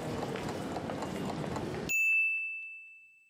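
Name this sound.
chime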